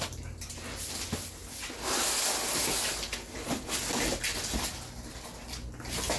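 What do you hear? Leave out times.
A large cardboard cot box being handled and opened: a box cutter slitting it, the box laid flat on the floor and its lid lifted. Irregular scraping and rustling of cardboard.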